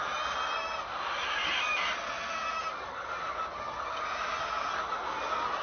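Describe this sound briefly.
A large flock of laying hens clucking and squawking together in a steady, dense din.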